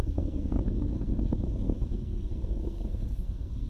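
Low rumble of a distant Atlas V rocket climbing after launch, with irregular crackling over it.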